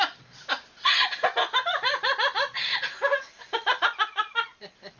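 An elderly woman laughing, a long run of short repeated bursts that tails off near the end.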